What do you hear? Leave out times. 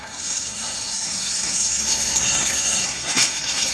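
1903 Sydney electric freight tram car 24s passing and running away.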